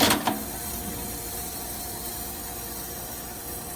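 Semi-automatic eyelet-setting machine setting a small eyelet through a leather strap: a rapid cluster of sharp metallic clacks in the first half second, then a steady hum with a held tone.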